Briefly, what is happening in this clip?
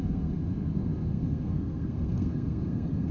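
Steady low rumble of an Airbus A350-900's cabin in flight: its Rolls-Royce Trent XWB engines and airflow over the fuselage, as heard from an economy seat.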